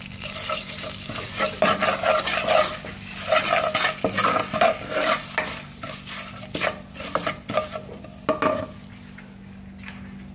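Wooden spatula stirring chilli powder and salt into oil with curry leaves in a non-stick pan, with irregular scrapes and taps against the pan. The stirring thins out about eight and a half seconds in.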